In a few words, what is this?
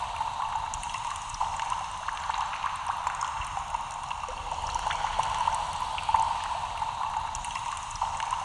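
bubbling liquid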